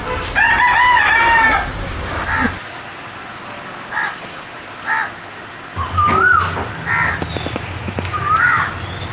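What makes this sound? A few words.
rooster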